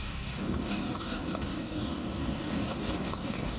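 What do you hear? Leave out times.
Steady rush of a wok stove's gas burner with food sizzling in the wok.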